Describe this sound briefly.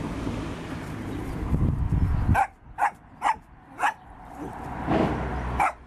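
Small dog barking.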